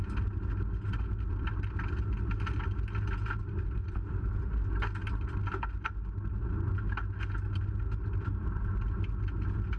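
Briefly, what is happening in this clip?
Inside the cabin of a 1997 Hyundai Excel SOHC rally car driven hard on a gravel stage: the four-cylinder engine running under load over heavy tyre and road noise. Frequent short clicks and knocks of gravel striking the car's underside.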